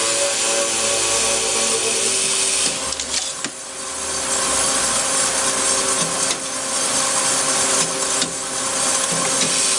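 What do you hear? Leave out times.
Carbide-tipped circular cold saw cutting through a solid round metal bar: a steady high hiss from the blade in the cut over a steady machine hum.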